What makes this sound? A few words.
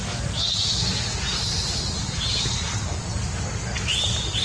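monkey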